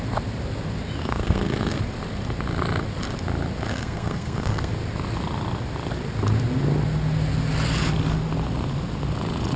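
British Shorthair cat purring while being stroked, a steady low rumble that grows a little louder about two-thirds of the way through.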